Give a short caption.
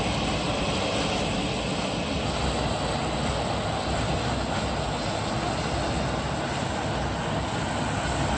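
Steady rushing noise of water spilling over a concrete dam weir into the pool below.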